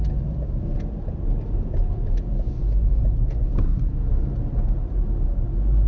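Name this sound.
car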